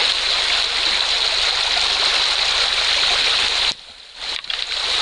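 Stream water rushing steadily. About four seconds in, a sharp click, then the sound almost cuts out for about half a second before the rushing comes back.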